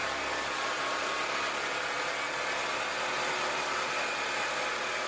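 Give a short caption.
Small gasoline engine of a portable bandsaw sawmill running steadily while the mill saws a hickory board, a loud even mechanical drone with a blade-cutting hiss.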